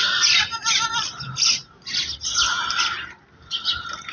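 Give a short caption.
Newborn goat kids bleating in short, high-pitched cries, repeated about half a dozen times with short gaps between.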